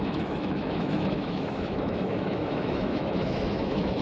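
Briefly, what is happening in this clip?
Miniature railway train running along the track, a steady low rumble of wheels and carriages heard from aboard.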